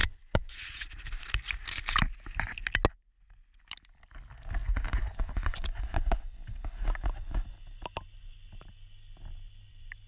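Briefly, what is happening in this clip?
Handling noise on a GoPro Hero 4 in its waterproof housing.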